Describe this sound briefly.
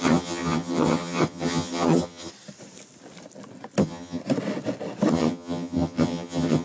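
Cardboard packaging being worked open: scraping, tearing and crinkling, with many sharp clicks and knocks of handling.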